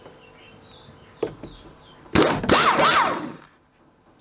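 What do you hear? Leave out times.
Impact wrench hammering on the bolts of a lawn mower's steel side plate in four bursts.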